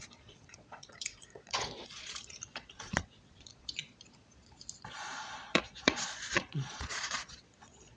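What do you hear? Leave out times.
A person chewing a mouthful of bread close to the microphone: irregular wet clicks and smacks of the mouth, with a few louder ones along the way.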